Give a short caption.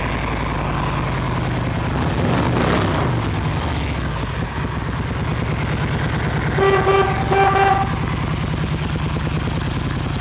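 2006 Harley-Davidson Electra Glide Ultra Classic's Twin Cam 88 V-twin idling steadily.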